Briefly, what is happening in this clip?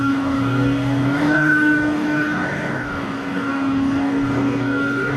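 Riccar R10S SupraLite upright vacuum cleaner running over carpet with a steady whine.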